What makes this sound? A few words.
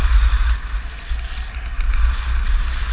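skis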